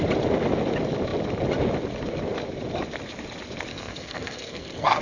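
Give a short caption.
Mountain bikes riding downhill: tyres rolling and rattling over grass and gravel with scattered clicks from the bike.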